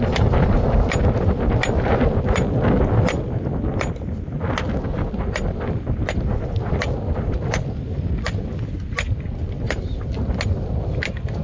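A steady run of sharp knocks, evenly spaced about three every two seconds, over wind rumbling on the microphone.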